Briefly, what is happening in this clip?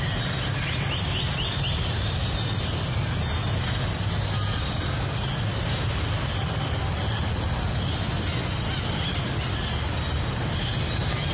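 Steady outdoor ambience: a constant low rumble and an even hiss, with short high chirping trills breaking in several times.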